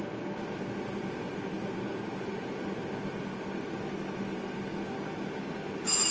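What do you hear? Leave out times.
Steady hum and rumble inside an electric train's cab running slowly.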